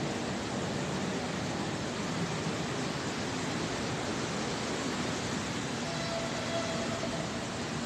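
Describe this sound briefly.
Road traffic on a wet street: motorcycle and car engines running in slow traffic, under a steady wash of noise.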